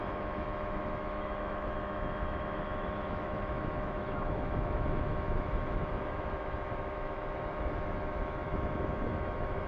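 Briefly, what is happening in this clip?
Quad City Challenger II ultralight's engine and propeller at full power on the takeoff run from a grass strip and into the climb, a steady drone with rumble underneath.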